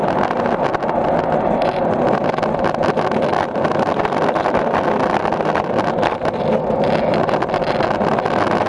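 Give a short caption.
Skateboard wheels rolling over a smooth concrete garage floor, a steady, continuous rolling noise picked up close to the board.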